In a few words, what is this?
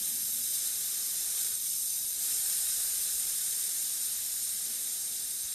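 tyre deflating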